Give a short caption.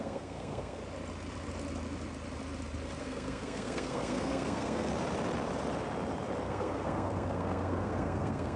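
Off-road vehicle's engine running at speed, mixed with heavy wind noise on the microphone.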